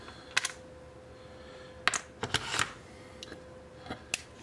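Light clicks and clacks of small 3D-printed PLA pieces being handled and set down on a tabletop: a handful of separate taps over the few seconds, with a faint steady hum underneath.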